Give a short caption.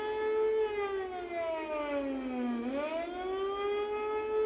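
Civil-defence air-raid siren wailing: the pitch climbs quickly, holds.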